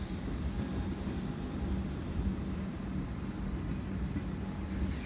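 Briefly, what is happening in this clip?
Melbourne Metro electric suburban train running past: a steady rumble of wheels on rail under a constant low hum.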